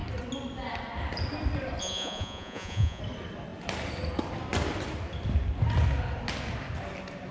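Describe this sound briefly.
Badminton play in a large gym: sharp cracks of rackets striking shuttlecocks and short high squeaks of sneakers on the hardwood floor, over footfalls, with the hall echoing. Voices chatter throughout.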